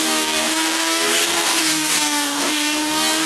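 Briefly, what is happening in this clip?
BMW M12 Formula 2 inline four-cylinder racing engine in a BMW 2002 Group 5 car on a chassis dyno, running at high revs with the pitch wavering slightly up and down.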